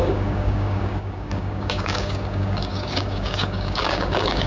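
Handling noise: scattered light scrapes, clicks and rustles as objects and the recording camera are moved about by hand, over a steady low electrical hum.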